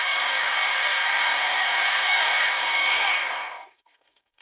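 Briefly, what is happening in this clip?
Metal lathe running while turning a small carbon steel punch tip: a steady machine whine made of many fixed tones.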